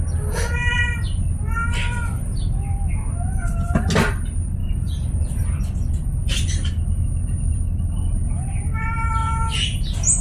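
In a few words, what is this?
kitten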